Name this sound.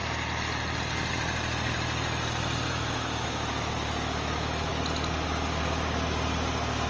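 tractor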